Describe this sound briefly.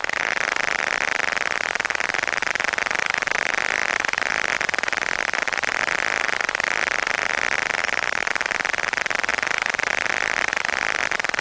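Steady hissing static.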